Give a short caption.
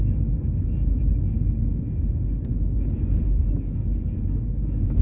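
Steady low engine and tyre rumble of a car driving slowly on city streets, heard from inside the cabin.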